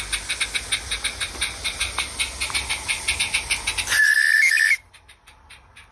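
A live-steam garden railway locomotive chuffs with rapid, even exhaust beats. A little under four seconds in it gives one short, loud, steady blast on its steam whistle, about a second long, which cuts off suddenly. The chuffing then carries on only faintly.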